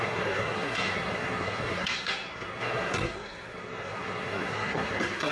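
A metal baking sheet of cinnamon rolls being taken out of an electric oven and set on the stovetop, with the oven door handled: a few separate knocks and clanks, the sharpest about three seconds in, and a quick cluster of clicks near the end.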